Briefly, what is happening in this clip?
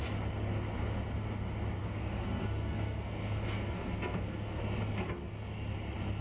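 Liebherr A 904 C Litronic excavator's diesel engine running at a steady working hum while the grab releases sand, with a few faint knocks.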